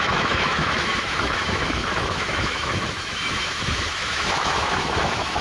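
Heavy thunderstorm downpour driven by strong, gusting wind, with the wind buffeting the microphone. The loudest gust comes just after the start.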